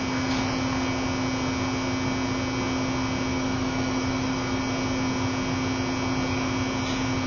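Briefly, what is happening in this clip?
Steady electrical-type hum: one constant low tone with a fainter higher one, over an even background hiss, unchanging throughout with no animal sounds standing out.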